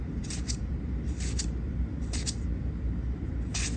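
Magic: The Gathering trading cards sliding against each other as they are flipped from the front to the back of a hand-held stack, making a short swish about once a second, four times, over a steady low hum.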